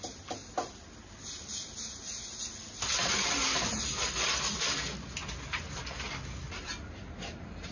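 Pancake batter being ladled onto a hot iron griddle. About two and a half seconds in, a hiss of sizzling batter starts, with several sharp clicks and taps of the ladle on the metal; the sizzle then carries on steadily.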